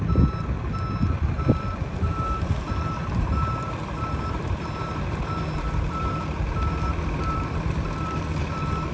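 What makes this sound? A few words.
backup alarm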